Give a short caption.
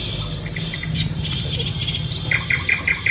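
A small bird chirping.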